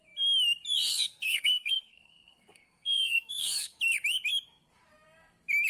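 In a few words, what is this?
magpie-robin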